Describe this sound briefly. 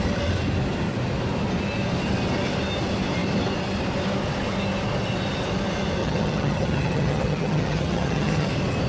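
Double-stack intermodal freight train's container well cars rolling past: a steady, loud rumble of steel wheels on rail, with clacking and a thin, high wheel squeal wavering over it.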